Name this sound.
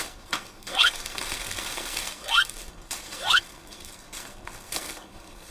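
plastic bag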